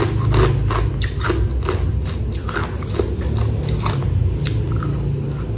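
Close-up crunching of someone chewing raw green mango, a quick run of crisp crunches about two to three a second.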